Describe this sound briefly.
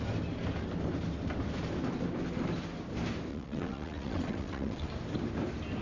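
Inside a moving city bus: the engine drones steadily under constant rattling and knocking from the bus body and fittings as it rides along.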